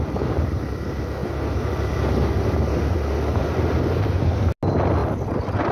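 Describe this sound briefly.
Wind buffeting the microphone of a moving motorcycle, with the bike's engine running underneath, steady and loud.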